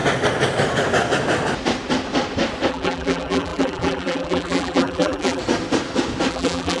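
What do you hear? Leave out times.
Canadian Pacific steam locomotive working a train, its exhaust chuffing in a steady, even rhythm.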